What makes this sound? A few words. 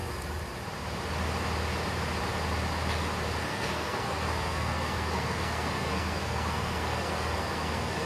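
diesel train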